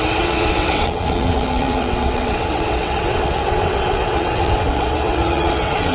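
Electric motors of a Huina RC excavator whining as its boom, arm and bucket move. The whine steps up and down in pitch every second or so over a steady electric hum.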